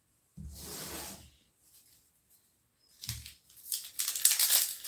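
Foil wrapper of a Bowman baseball card pack crinkling and tearing as it is opened, a rapid crackle that starts about three seconds in, after a brief soft rustle.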